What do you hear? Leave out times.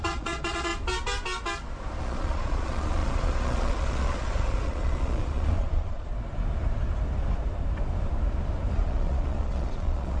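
A vehicle horn sounding in three bursts of rapid beeps.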